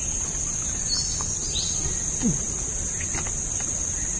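Steady high-pitched insect chorus, with a few faint short bird chirps.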